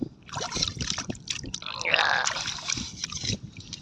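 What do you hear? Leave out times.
Shallow water and wet mud sloshing and squelching as a bolo knife and a hand dig into a seagrass bed.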